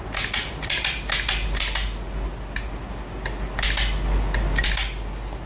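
A run of sharp, irregular clicks from a self-reset push-button wall switch being pressed repeatedly, with the relay controller switching the lamp on and off.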